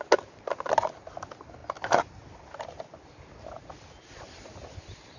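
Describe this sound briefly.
Handling noise from a folding pruning saw and its clear plastic case: scattered clicks and light knocks as the saw is taken out of the case and its blade is swung open.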